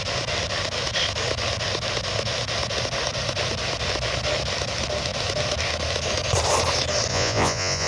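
P-SB11 spirit box (ghost box) sweeping through radio stations, giving a steady rush of static finely chopped by the rapid sweep. Two sharp clicks come about six and seven seconds in.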